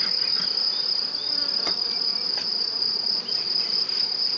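Insects trilling in the grass, a steady high-pitched buzz that never lets up, with a single soft click about two seconds in.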